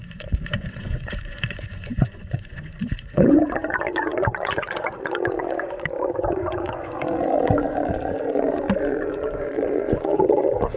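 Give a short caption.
Underwater sound picked up by a diver's camera: muffled thumps and scattered clicks of water movement.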